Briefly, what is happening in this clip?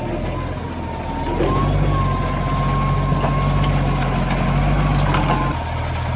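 Massey Ferguson 5475 tractor engine working under load while pulling a three-furrow reversible plough through the soil.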